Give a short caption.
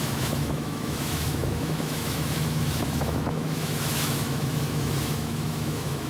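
Boat engine running steadily at speed, a low even drone, with water rushing in the wake and wind buffeting the microphone.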